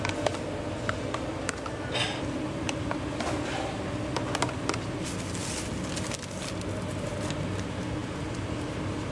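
A plastic rice paddle scrapes and taps in a plastic tub as seasoned sushi rice is mixed, over a steady kitchen ventilation hum. About five and a half seconds in, a plastic zip bag rustles as a sheet of laver is pulled out of it.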